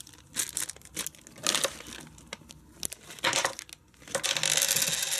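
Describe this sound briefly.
Plastic and paper parts packaging crinkling and rustling in the hands in irregular bursts.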